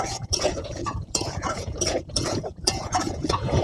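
A metal spatula stirring gravy in a metal kadai, scraping and tapping against the pan in short irregular strokes, about three a second.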